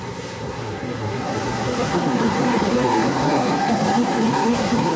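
Trenord regional passenger train with an E464 electric locomotive, arriving and running past a platform. The rumble of the wheels grows louder over the first two seconds as it draws near, then stays loud as the coaches pass, with steady tones riding over the noise.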